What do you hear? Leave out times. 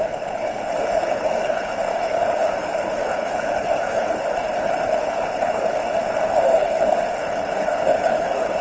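Steady hiss of an amateur radio moonbounce (EME) station's receiver, a narrow band of mid-pitched noise with faint wavering traces in it: the noise floor that a weak station's moon-reflected signal is being dug out of.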